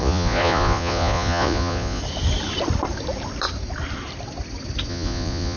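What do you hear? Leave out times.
Outdoor ambience: a steady low rumble and a steady high hiss, with a few light clicks and taps as food and utensils are handled.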